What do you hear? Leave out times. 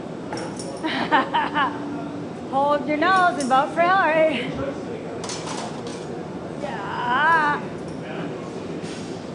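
Glassblowing studio noise: a steady furnace and glory hole roar under occasional sharp metal clinks of hand tools, with people's voices calling out in bursts.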